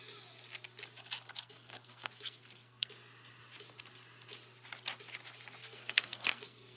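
Pages of a comic book being turned and handled: irregular paper rustles and crackles, the loudest cluster about six seconds in, over a steady low hum.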